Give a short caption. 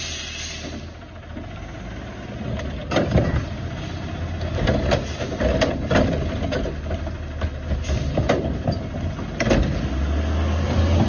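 Front-loading garbage truck with a carry-can cart arm working at the curb: the diesel engine runs steadily.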